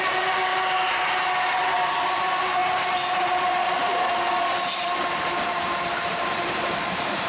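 CSX freight train's diesel locomotives passing at speed, a heavy rumble of engines and wheels on rail, with a steady pitched tone over it that sinks slightly in pitch as they go by.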